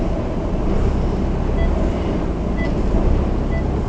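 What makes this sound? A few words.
parking sensor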